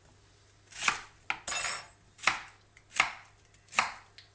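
Kitchen knife cutting through a fennel bulb and striking a wooden chopping board, about six separate cuts at an unhurried pace, roughly one every two-thirds of a second, as the bulb is cut into wedges.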